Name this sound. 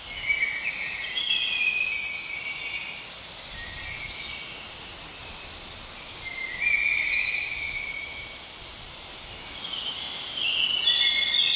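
songbird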